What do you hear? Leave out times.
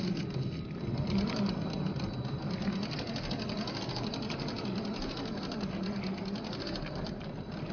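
Axial SCX10 III RC rock crawler's 540-size 35-turn brushed motor and gear drivetrain whining steadily as it crawls over rocks, the pitch wavering slightly with the throttle.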